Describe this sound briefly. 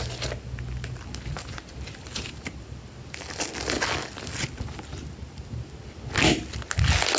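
Hands squishing, folding and stretching glossy slime: irregular sticky squelches with many sharp little clicks and pops.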